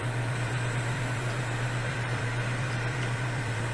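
Hot air rework station blowing at full power, a steady rushing hiss over a constant low hum, while it melts the solder holding an HDMI port to the circuit board.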